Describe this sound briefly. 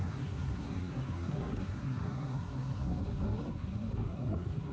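Sightseeing boat's engine running steadily with a low drone, with wind buffeting the microphone in irregular gusts.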